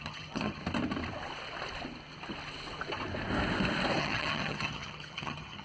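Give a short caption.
Shallow sea water washing and swirling over a pebble beach, with scattered knocks and clatters as sea kayaks are hauled up over the stones.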